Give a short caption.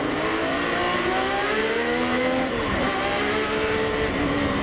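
The 1972 Tecno PA 123/3 Formula One car's 3-litre naturally aspirated 180-degree V12 engine, heard on board at full volume. Its pitch climbs and drops again and again as the car accelerates and lifts off between corners.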